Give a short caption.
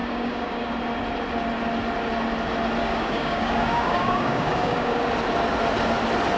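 Class 232 'Ludmilla' diesel locomotive with its 16-cylinder engine running steadily as it approaches and passes below.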